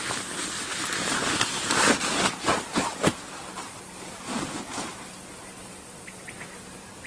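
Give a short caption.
Fishing gear being handled and packed.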